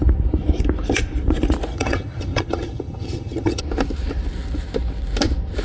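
Tire inflator's power cord and 12-volt plug being handled at a car's console socket: scattered light clicks and rattles, with one sharp click about five and a half seconds in.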